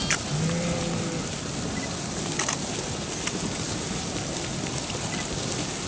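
A flock of sheep grazing on lush ryegrass, their bites tearing and crunching the grass in a steady crackle with scattered clicks. A brief low bleat about a second in.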